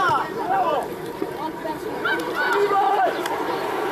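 Indistinct shouts and calls from players and onlookers across an outdoor football pitch, with a couple of short sharp knocks, one about one and a half seconds in and one near the end.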